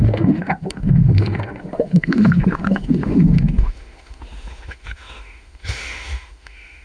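Muffled underwater bubbling and churning heard through a submerged action camera; about three and a half seconds in it gives way to quieter open-air water sound with two short splashes.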